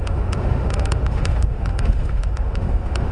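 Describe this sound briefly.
Dashcam audio of a moving car: a steady low road and engine rumble with a lot of small clicks and crackles.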